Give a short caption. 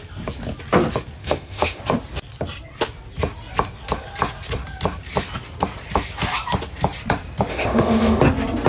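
Water pouring and splashing through a plastic basket over rinsed winter melon pieces.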